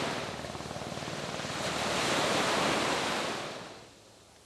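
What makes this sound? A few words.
ocean waves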